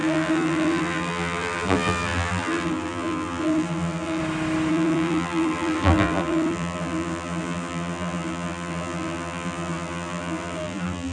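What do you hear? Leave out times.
John Deere 404 six-cylinder diesel of an excavator working hard with a steady tone as the machine climbs onto a steel lowboy trailer.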